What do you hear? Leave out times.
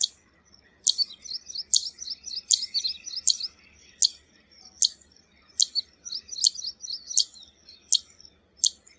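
Zitting cisticola (Cisticola juncidis) calling.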